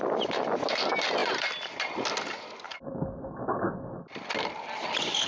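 Stunt scooter wheels rolling over concrete, with repeated sharp clacks and knocks from the deck and wheels on the ramps. Around the middle the sound briefly goes dull and muffled, with one knock in it, before the rolling returns more quietly.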